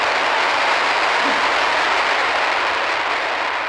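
Audience applause, a dense steady clatter of clapping that begins to die away near the end.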